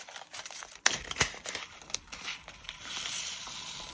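Small plastic clicks and taps as drill storage pots and a small bag of resin diamond-painting drills are handled, then a soft, steady crinkling rustle from about three seconds in as the bag is shaken to get the drills out.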